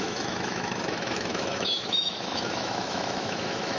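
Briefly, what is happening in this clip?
Busy street traffic: motorcycles and auto-rickshaws running, a steady dense mix of engine and road noise.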